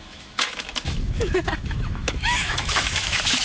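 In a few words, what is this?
water splash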